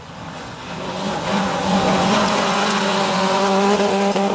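Rally car engine approaching at speed on a gravel stage and passing close by, growing louder over the first two seconds and then held at a steady high-revving note, with the hiss of the tyres on loose gravel.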